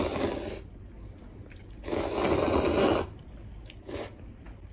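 A man slurping instant ramen noodles from a cup: a long slurp at the start, a second one about two seconds in lasting about a second, and a short one near the end.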